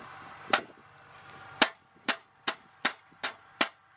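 Kitchen knife smacking a lemongrass stalk on a wooden cutting board to bruise it and release its scent: one sharp knock, then six more at about two and a half a second.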